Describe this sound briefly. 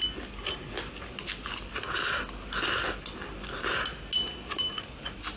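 Metal spoon clinking and scraping against a glass bowl, mixed with close-up crunching and chewing of frozen sesame-seed food.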